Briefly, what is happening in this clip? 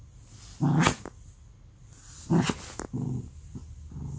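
Small dog growling in several short, low bursts while play-biting a hand: playful growls the owner calls half-hearted.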